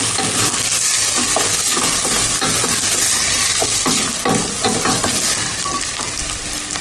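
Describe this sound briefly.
A wooden spoon stirs cooked pearl barley into onion frying in butter in a stainless steel pot, with a sizzle and irregular knocks of the spoon against the pot.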